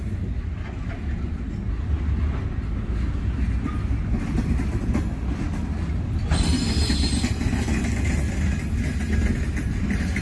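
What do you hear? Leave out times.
Ballast train's open-top hopper cars rolling slowly past with a steady low rumble of wheels on rail.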